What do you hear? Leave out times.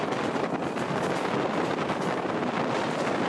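Steady wind rushing over a microphone held out of a moving train's window, mixed with the train's running noise on the track.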